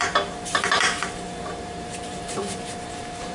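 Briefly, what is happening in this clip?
A few sharp knocks.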